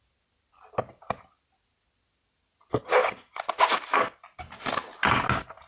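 Two light knocks about a second in, then a run of paper rustling and page riffling as a paperback manga volume's pages are flipped through, loudest near the end.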